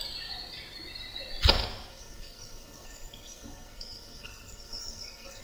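Birds chirping in the background, with a single sharp click about one and a half seconds in.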